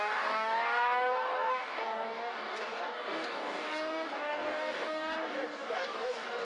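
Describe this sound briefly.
Several rallycross buggy engines racing, revving high through the gears, the pitch climbing and dropping back again and again as they accelerate out of corners and pass.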